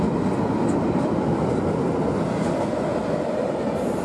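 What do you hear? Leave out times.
Freight train of covered goods wagons and tank wagons rolling past, the wheels rumbling and clattering on the rails.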